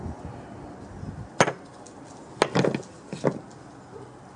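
Knocks and clatters of a chainsaw and loose parts being handled on a workbench: one sharp click about one and a half seconds in, then a short run of knocks around the three-second mark.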